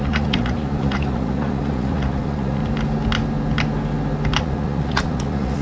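Computer keyboard and mouse clicking: about a dozen scattered key taps and button clicks as Ctrl+Z undo is pressed over and over, over a steady low hum.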